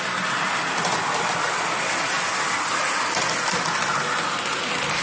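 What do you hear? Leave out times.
Model railway locomotives running on the track: a steady running noise with a few sharp clicks.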